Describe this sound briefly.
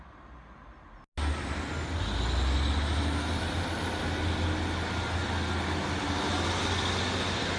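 Diesel multiple unit running close by.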